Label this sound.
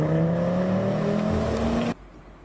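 car engine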